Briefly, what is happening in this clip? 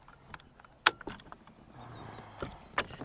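Clicks and clacks of a pedal kayak's pedal drive being adjusted by hand: plastic and metal parts knocking and rattling.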